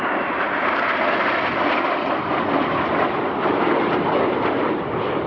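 Steady jet noise from a formation of Northrop F-5E Tiger II fighters flying overhead, the sound of their turbojet engines.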